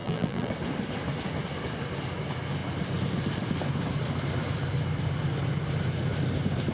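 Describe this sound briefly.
Metro-North diesel push-pull passenger train going by close, its Comet coaches' wheels clattering over the rails.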